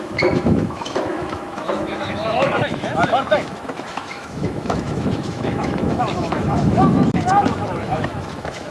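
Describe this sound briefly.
Shouting voices of players and onlookers at a basketball game, with scattered sharp slaps of a bouncing basketball and running sneakers on a concrete court.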